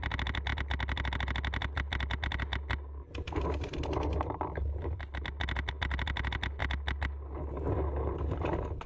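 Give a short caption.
Paintball markers firing in rapid strings of shots, with brief lulls between volleys, over a steady low rumble.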